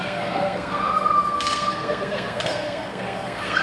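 Voices and calls echoing in a large hall, with two sharp knocks about a second and a half and two and a half seconds in.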